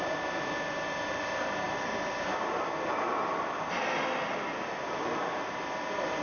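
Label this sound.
welding machine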